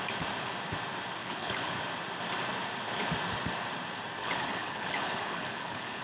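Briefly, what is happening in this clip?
Scattered light clicks of a computer mouse and keyboard, about a dozen at irregular intervals, over a steady hiss.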